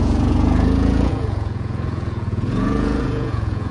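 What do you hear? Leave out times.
ATV (quad bike) engine running with a rapid low pulse.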